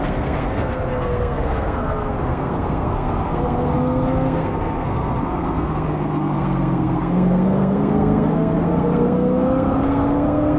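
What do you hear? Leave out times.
Straight-piped Lamborghini Aventador Ultimae's naturally aspirated V12 running hard on a Valvetronic exhaust, its pitch climbing through the revs and dropping back at each shift, with stretches where it falls off. Heavy wind and road noise lie under it from the car-mounted camera.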